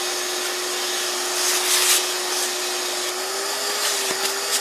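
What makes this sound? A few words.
shop vacuum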